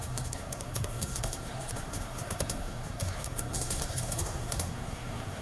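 Computer keyboard being typed on, irregular keystroke clicks a few a second, over a low steady hum.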